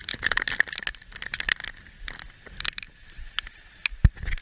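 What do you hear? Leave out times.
Hurricane wind gusting against the microphone, in irregular rumbling blasts, with rain hiss and a dense crackle of short clicks.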